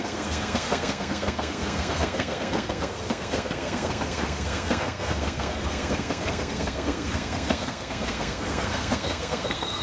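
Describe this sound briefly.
Covered hopper wagons of a long freight train rolling steadily past close by, wheels clattering and rumbling continuously on the rails.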